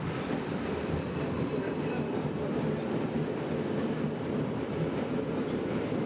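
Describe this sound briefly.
San Francisco cable car running along its rails, a steady loud rumble of wheels and car body.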